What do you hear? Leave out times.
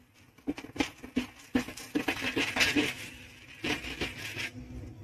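Knife cutting through a crisp, oven-baked pav bun cube, a run of faint crackles and crunches as the toasted crust gives way.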